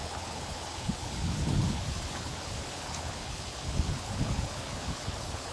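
Wind outdoors: an even hiss of wind through the leaves of the trees, with irregular low buffets of wind on the microphone, strongest a second or two in and again around four to five seconds in.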